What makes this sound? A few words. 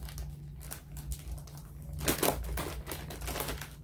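plastic package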